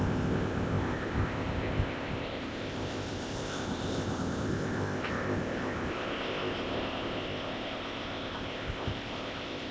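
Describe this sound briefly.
Ocean surf breaking and washing onto the shore in a steady, continuous rush, with wind buffeting the microphone.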